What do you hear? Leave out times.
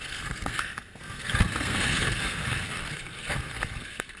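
Skis sliding over packed snow with wind rushing over the microphone.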